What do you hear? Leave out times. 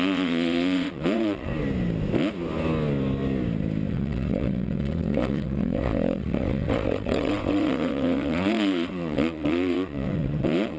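2011 Kawasaki KX250F's single-cylinder four-stroke engine ridden hard, revving up and down again and again through the gears, heard from the rider's helmet. Occasional knocks and rattles from the bike over the bumps.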